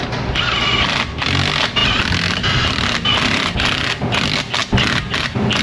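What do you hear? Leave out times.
Brake parts and hand tools being worked on a car: a run of irregular metal clanks, knocks and scrapes as the brake pads and caliper are fitted.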